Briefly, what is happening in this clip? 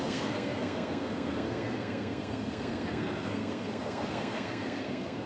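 A long freight train's cars rolling past, a steady rumble with wheels clicking over the rail joints.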